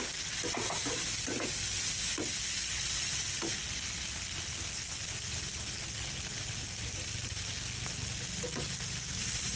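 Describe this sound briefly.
Garlic shrimp sizzling in a frying pan while a metal slotted spatula stirs and turns them, clicking and scraping against the pan.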